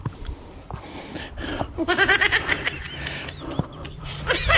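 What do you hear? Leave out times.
A hiker breathing hard with scuffing steps while scrambling up a steep, root-covered trail.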